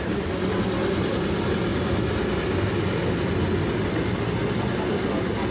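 Steady rumble of street traffic in a busy town centre, an even noise with no single event standing out.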